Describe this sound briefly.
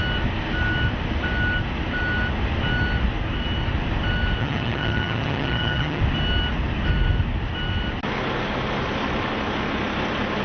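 A heavy military truck's reversing alarm beeping repeatedly over its diesel engine running.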